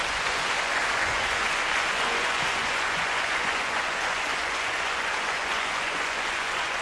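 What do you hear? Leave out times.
Audience applause.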